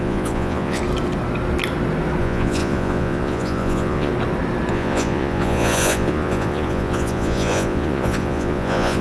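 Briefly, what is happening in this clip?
Close-miked mouth sounds of a person eating spaghetti.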